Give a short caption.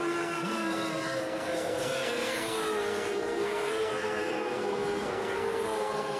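Several 600cc micro sprint cars racing round a dirt oval, their engines overlapping and rising and falling in pitch continuously as they accelerate, lift and pass.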